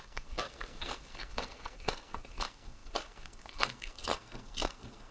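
A person biting and chewing crunchy fried food, a quick irregular run of crisp crackles and crunches.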